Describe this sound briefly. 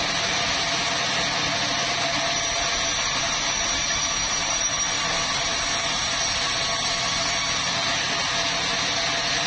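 Large band sawmill running steadily as red meranti timber is fed past its blade: a constant machine drone with a steady high whine, unchanging throughout.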